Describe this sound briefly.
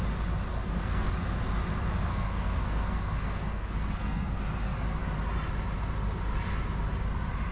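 Heavy truck driving along the road: a steady low engine and drivetrain rumble with an even hiss of road noise above it.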